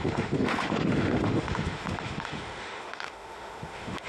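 Footsteps of someone walking on frost-dusted grass and fallen leaves. They are loudest in the first two seconds, then fade, with a few sharp clicks.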